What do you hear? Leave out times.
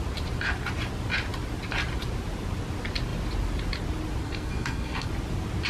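Cat eating dry kibble ('crunchies') from a dispensing feeder: a scattered series of sharp crunches and clicks at irregular intervals.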